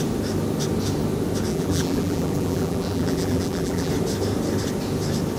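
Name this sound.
marker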